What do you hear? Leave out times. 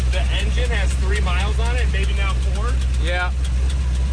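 A Batman Tumbler replica's engine idling, a steady low drone heard from inside the open cockpit.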